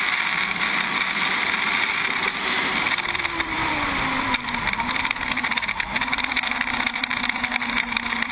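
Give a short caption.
Yamaha YZF-R1 SP inline-four engine running hard, heard from the bike itself, its pitch rising and falling with the throttle.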